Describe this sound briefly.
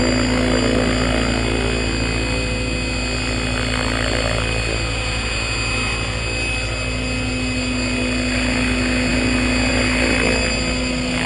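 Align T-Rex 600 radio-controlled helicopter's motor and rotor running with a steady high whine on the ground.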